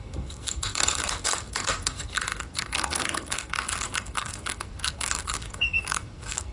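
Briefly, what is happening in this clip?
A Senegal parrot biting and crunching a prawn cracker: rapid dry crunches and crackles that come in bursts with short pauses between.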